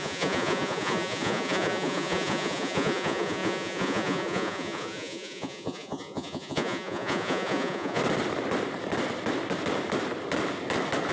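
Fireworks display: a rapid barrage of aerial shell bursts and crackling, several reports a second. It eases briefly about five seconds in, picks up again, and dies away near the end.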